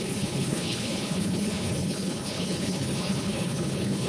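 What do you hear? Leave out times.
Steady, loud drone of workshop machinery, with several constant humming tones running through it.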